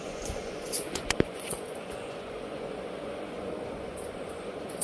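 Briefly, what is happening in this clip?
Hands working wood apple (bel) pulp in a glass bowl to pick out the seeds.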